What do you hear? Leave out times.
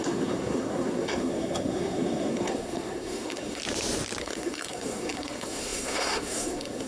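A single-burner cartridge gas camping stove lit with its piezo igniter.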